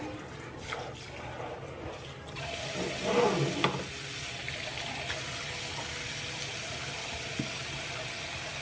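Tap water running into a bath, coming on strongly a couple of seconds in and then flowing steadily, with a brief louder splash about a second after it starts.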